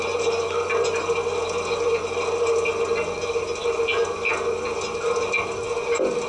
Urban, Slovenia - rain on church lightning rod
rain falls and gutters resonate through a lighting rod attached to a small church on the hill in urban. recorded with contact microphones.